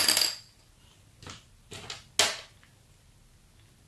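Four short rustling handling noises in about three seconds, the first the loudest, made by small objects being moved about.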